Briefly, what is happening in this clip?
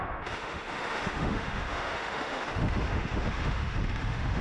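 Heavy rain falling steadily.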